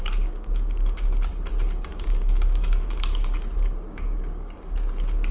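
Typing on a computer keyboard: an uneven run of quick keystrokes, over a low steady hum.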